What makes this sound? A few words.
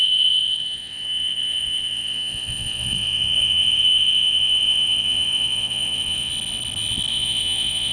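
high tone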